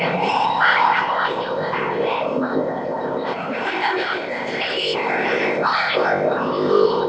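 A group of people talking and calling out over one another, lively mixed chatter of several voices.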